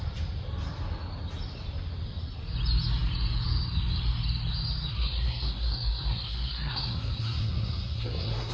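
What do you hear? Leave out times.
Outdoor ambience.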